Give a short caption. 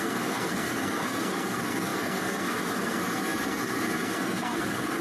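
Raw potato strips deep-frying in hot oil in an iron kadai: a loud, steady sizzle thick with crackling.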